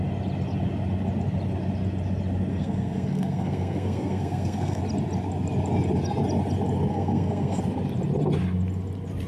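Kubota DC-70 combine harvester running steadily while cutting rice: a low, even engine drone mixed with the noise of its cutting and threshing gear. A brief louder bump comes near the end.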